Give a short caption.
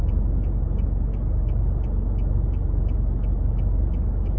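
Low rumble of a car heard from inside its cabin.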